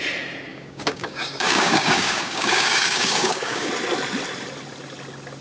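A person jumping feet-first into the sea: a loud splash about one and a half seconds in, then a couple of seconds of splashing and churning water as he thrashes at the surface, fading out.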